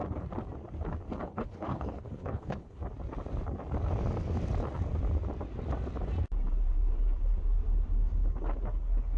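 Strong wind buffeting the microphone on the open deck of a ferry under way, gusting and uneven. About six and a half seconds in it cuts abruptly to a deeper, steadier wind rumble.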